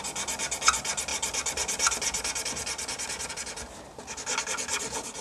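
Felt-tip marker scribbling rapidly back and forth on paper while colouring in, about six strokes a second. The strokes pause briefly about three and a half seconds in, and there are a few sharp taps near the end.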